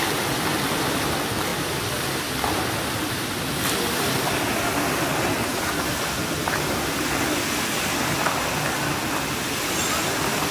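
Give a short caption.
Indoor fountain water falling and splashing into its pool, a steady rushing hiss.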